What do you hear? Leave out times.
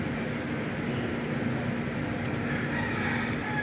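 Steady background hum and faint crowd murmur of a packed billiard hall, with no ball strikes.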